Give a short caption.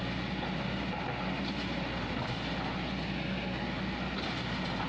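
Kobelco SK200 hydraulic excavator's diesel engine running steadily under working load as the boom and arm move.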